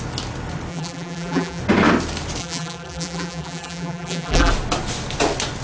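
Plastic wrap crinkling and tearing as it is pulled off a takeout food container, with a sharp thump about four seconds in.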